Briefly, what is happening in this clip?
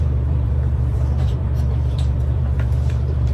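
A steady low hum.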